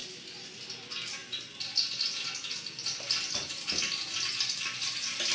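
Oil heating in a steel kadai over a gas flame, hissing and crackling more and more loudly as seasoning goes into it.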